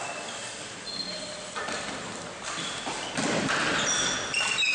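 Ball hockey play on an indoor court: sticks and ball knocking, with a loud thump about three and a half seconds in and short high squeaks scattered throughout.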